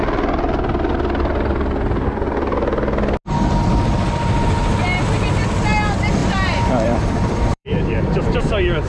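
Helicopter close by: the rotor beating and turbine engine running steadily and loudly as it flies over and then sits on the ground with its rotors still turning, a steady whine audible in the middle part. The sound cuts out abruptly twice, briefly.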